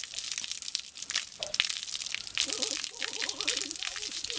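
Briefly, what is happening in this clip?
Water from a garden hose splashing and pattering over a horse's wet head, a steady crackle of spray and drips.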